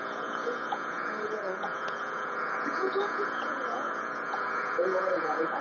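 Steady hiss of a TV broadcast taped onto an audio cassette through the TV's speaker, with faint, indistinct voices in the background.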